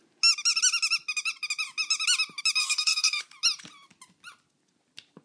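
A plush dog toy's squeaker squeaked over and over in a fast run of high squeaks as a small dog chews on it, starting about half a second in and lasting about three seconds, then a few single squeaks.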